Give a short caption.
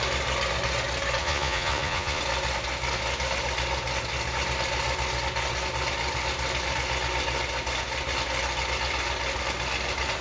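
Freshly built 416-cubic-inch LME iron-block V8 in a Cadillac CT5-V Blackwing, running on its first start-up.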